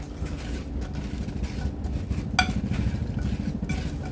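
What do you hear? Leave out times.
Fork clinking and scraping against a casserole dish while tossing sliced apples with flour, sugar and cinnamon: irregular soft clicks.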